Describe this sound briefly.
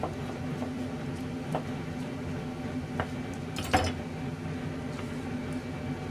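Kitchen knife cutting and knocking on a plastic cutting board: a handful of scattered sharp knocks.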